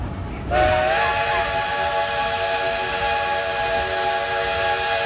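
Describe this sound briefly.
Steam locomotive's multi-note chime whistle sounding a series of long blasts with short gaps between them. Each blast slides up in pitch as it opens before settling into a steady chord, over the low rumble of the moving train.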